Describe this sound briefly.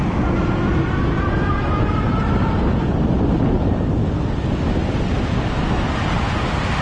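Steady road and wind noise from a moving electric bike in city car traffic.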